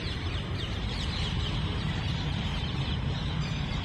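Birds chirping in the trees, a quick series of short falling chirps, busiest in the first couple of seconds, over a steady low outdoor rumble.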